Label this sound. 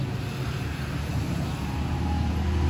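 traffic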